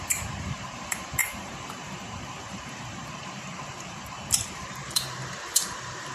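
A cat grooming itself, its tongue licking its fur and paw in short, wet clicks, about seven of them scattered unevenly, over a faint steady low hum.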